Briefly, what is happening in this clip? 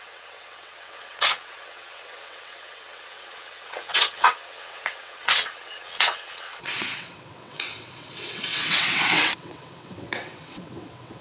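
Sharp metal clicks and taps of small tools and tiny gearbox parts being handled and set down on a steel tray while a cordless screwdriver is taken apart.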